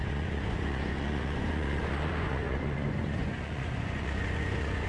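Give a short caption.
Go-kart petrol engine running hard on track, heard from a helmet-mounted camera, its note rising and falling with the throttle.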